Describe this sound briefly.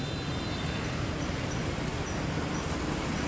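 Steady low rumble of engine and traffic noise, swelling slightly a couple of times.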